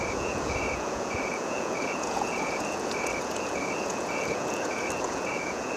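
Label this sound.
insects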